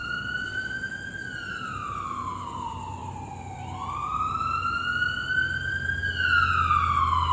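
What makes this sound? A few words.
siren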